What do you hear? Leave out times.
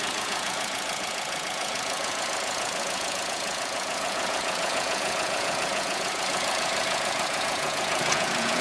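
Opel Mokka's 1.6 Ecotec four-cylinder petrol engine idling steadily under the open bonnet.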